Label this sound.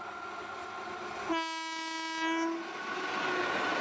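train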